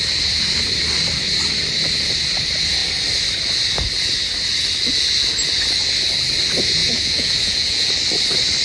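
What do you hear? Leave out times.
Crickets chirring steadily in a high-pitched, unbroken chorus, over a low wind rumble on the microphone and a few faint ticks.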